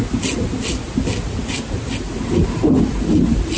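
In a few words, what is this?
safety razor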